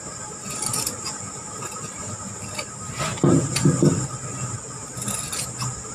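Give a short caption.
Tailor's scissors snipping cloth in a few short cuts, with fabric rustling and handling between them, while excess cloth is trimmed from a sewn armhole binding.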